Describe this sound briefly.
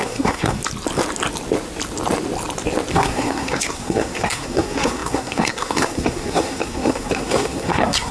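Close-miked chewing of pork belly gimbap with lettuce and pickled radish: a steady run of wet, crisp crunches and mouth clicks.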